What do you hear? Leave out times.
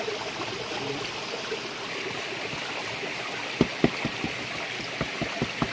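Steady rush of a flowing stream.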